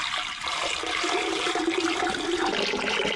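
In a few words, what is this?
water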